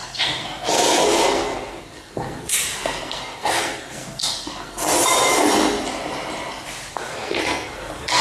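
A spoon and chopsticks clinking and scraping against ceramic noodle bowls: several separate strokes, some with a short ring.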